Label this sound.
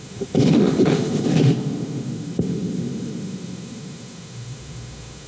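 handling knocks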